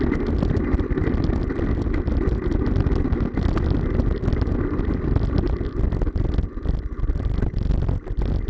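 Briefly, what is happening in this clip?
Steady, loud rumble and rattle of a bicycle and its handlebar-mounted camera rolling over cobblestones.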